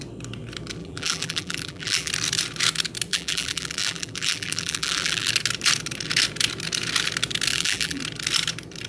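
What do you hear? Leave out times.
Plastic 3x3 Rubik's cube being turned fast by hand.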